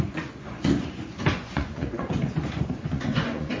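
Scattered light clicks, taps and knocks of classroom activity over a low background murmur.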